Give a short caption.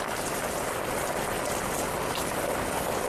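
4x4 driving slowly on a loose gravel track: a steady rumble of tyres rolling over gravel with many small stone ticks and crunches, under the engine's running.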